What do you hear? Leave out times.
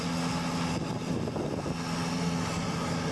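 Diesel engine of a 2003 Bobcat 331 mini excavator running steadily under hydraulic load as the boom and bucket are worked, with sharp metal clanks from the bucket and linkage now and then.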